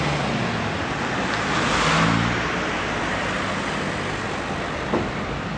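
A lorry running, heard from inside its cargo trailer: a steady rumble with road or engine noise, and a single knock about five seconds in.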